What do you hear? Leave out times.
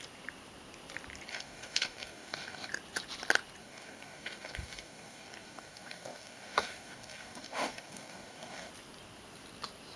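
Ragdoll cat eating dry kibble, crunching the pieces in irregular bursts with short gaps of softer chewing between.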